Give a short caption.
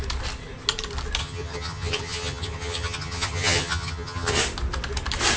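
Typing on a computer keyboard.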